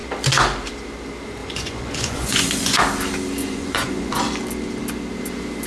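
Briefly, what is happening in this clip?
Chef's knife slicing a red onion on a wooden cutting board.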